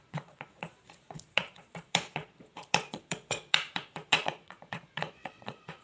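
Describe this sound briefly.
Metal spoon clinking and scraping against a small ceramic bowl as a paste is stirred.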